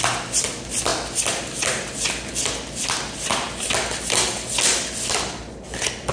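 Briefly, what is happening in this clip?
A deck of tarot cards being shuffled by hand.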